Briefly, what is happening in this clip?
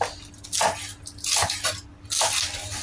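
Kitchen knife cutting shallots on a thick wooden chopping block.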